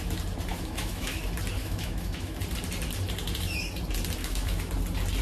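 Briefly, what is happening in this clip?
Many wild mice scurrying and scrabbling, with a dense, irregular patter of small claws clicking and scratching on the floor and the grain.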